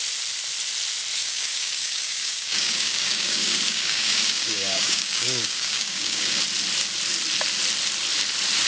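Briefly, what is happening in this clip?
Cubes of beef roast sizzling as they brown in hot bacon grease in a cast iron skillet.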